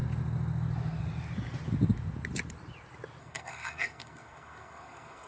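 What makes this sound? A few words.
vehicle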